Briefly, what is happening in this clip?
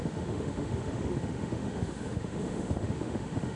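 Steady, dense rushing noise, strongest in the low and middle range, unbroken throughout.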